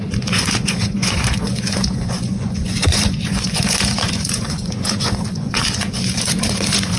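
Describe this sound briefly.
Sticker sheets rustling and stickers being peeled off their backing paper, in short irregular crinkly bursts with small clicks.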